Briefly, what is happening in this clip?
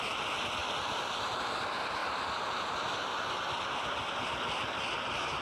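Dyson vacuum cleaner sucking through its bare tube nozzle as it is worked into a shaggy rug. The steady airflow whoosh shifts in pitch as the nozzle presses into and lifts off the pile.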